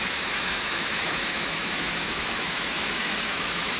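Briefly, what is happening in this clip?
Märklin HO model trains running on three-rail track: a steady rushing whir of small electric motors and metal wheels rolling on the rails.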